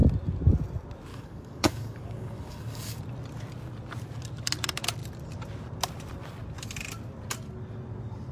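A BB rifle fires with one sharp crack right at the start, followed by a few low thumps. Scattered smaller clicks and rattles follow as the BB rifles are handled, including a quick run of clicks about four and a half seconds in.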